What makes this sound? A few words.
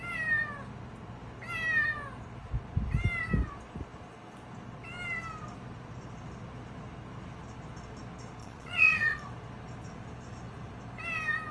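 kitten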